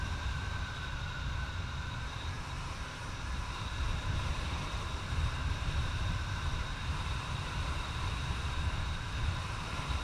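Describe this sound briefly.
Suzuki GSX650F motorcycle under way, its inline-four engine running steadily with heavy wind rumble on the microphone.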